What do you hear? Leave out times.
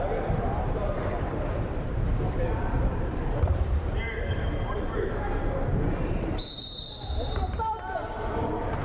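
A basketball being dribbled on a hardwood gym floor during play, with the voices of players and spectators echoing in a large gym.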